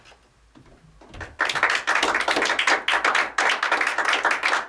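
Theatre audience applauding, breaking out suddenly about one and a half seconds in as a scene ends.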